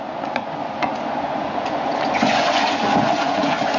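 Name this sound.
pouring water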